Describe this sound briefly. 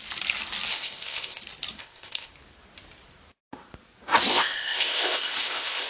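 Slime-filled balloons being snipped open with scissors, their slime and sequins spilling and squelching into glass bowls in a run of uneven crackles and rustles.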